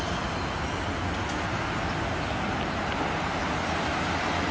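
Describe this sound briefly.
Street traffic as an articulated Mercedes-Benz O405 GTZ trolleybus drives past.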